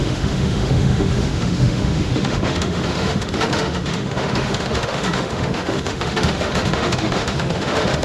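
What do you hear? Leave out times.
Heavy rain falling on a car's windshield and roof, heard from inside the car, with a steady low hum underneath.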